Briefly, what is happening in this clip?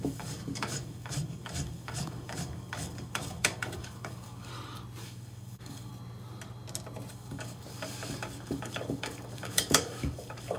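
Hand screwdriver driving screws to fasten a washing machine's replacement drain pump into its housing: irregular small clicks and scraping of metal on plastic, over a steady low hum.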